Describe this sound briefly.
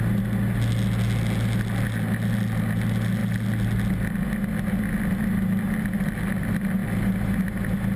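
John Deere D140 lawn tractor's V-twin engine running steadily and loud, close up, while driving a front-mounted snow thrower through snow.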